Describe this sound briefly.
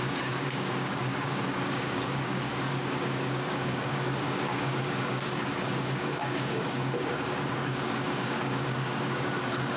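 Food sizzling steadily over heat.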